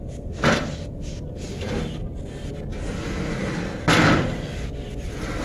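Knocks and scraping of an aluminium ladder being handled against a steel scaffold: a knock about half a second in, scraping, then a louder knock past the middle.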